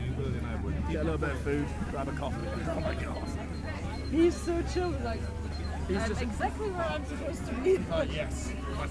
Food Market, Victoria Park, London, UK - Market
The crowd at an ethnic food market on a sunny Sunday.
MixPre 6 II with 2 x Sennheiser MKH 8020s in a rucksack.
England, United Kingdom, 5 March, 13:09